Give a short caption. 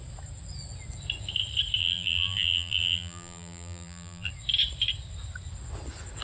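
Dusk chorus of calling animals.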